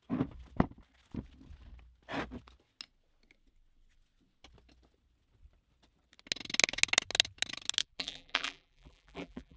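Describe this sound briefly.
Metal tools and parts being handled on an old cast-iron milling-machine spindle housing: scattered knocks and clicks.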